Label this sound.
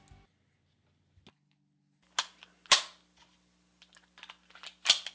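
pistol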